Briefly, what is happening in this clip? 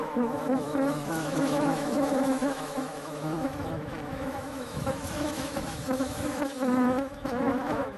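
Bees buzzing, a steady wavering hum.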